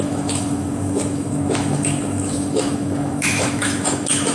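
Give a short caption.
Close-up eating sounds: chewing, lip smacks and small wet clicks as fried fish is picked apart by hand and eaten, in irregular short bursts. A faint steady hum runs underneath.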